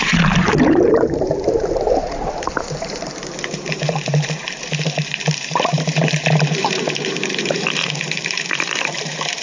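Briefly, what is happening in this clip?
Seawater around a GoPro camera as it goes from the sea surface to underwater.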